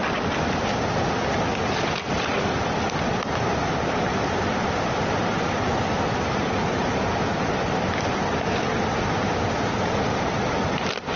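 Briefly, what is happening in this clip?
Steady rush of river water pouring over a low weir, with a few light clicks and rattles from handling in between.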